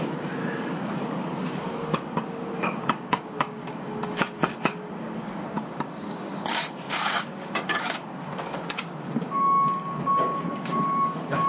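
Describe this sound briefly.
Bricklaying on a scaffold: sharp knocks and taps on brickwork as bricks are laid and checked with a spirit level.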